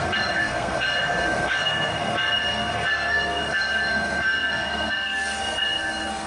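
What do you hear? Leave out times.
CSX freight train passing close by, its four diesel locomotives rumbling and the wheels clacking over the rail joints, while a bell dings steadily.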